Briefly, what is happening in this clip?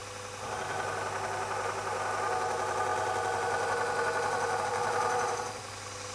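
A Sorby ProEdge belt linisher runs with a steady hum while a carving axe in a grinding jig is passed along its final, finest belt.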